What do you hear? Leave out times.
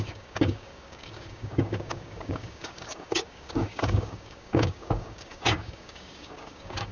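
Metal engine parts and hand tools clinking and knocking as they are handled and set down.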